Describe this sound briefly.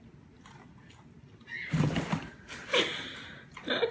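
Fingers scratching and tapping on a cardboard box: a run of faint, light scratches and clicks.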